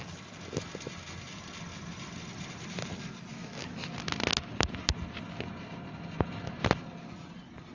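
Gas burner of an Ariston LPG water heater running with a steady low rush. A few sharp clicks and rustles from handling sound over it, the loudest about four and a half and six and a half seconds in.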